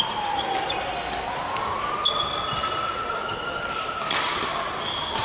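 Badminton rally: about five sharp racket strikes on the shuttlecock, roughly a second apart and loudest a little before midway, with short high squeaks of court shoes on the wooden floor, echoing in a large hall. A faint tone slowly falls and then rises underneath.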